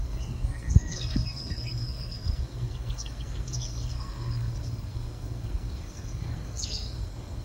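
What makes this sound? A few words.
bird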